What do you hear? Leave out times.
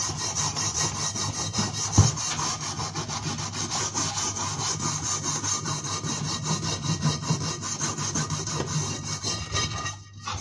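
Rapid back-and-forth scrubbing of a greasy frying pan, a continuous rasping rub with two brief pauses. The softened grease is coming off easily.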